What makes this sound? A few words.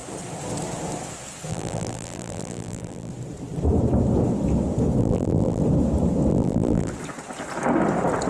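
thunder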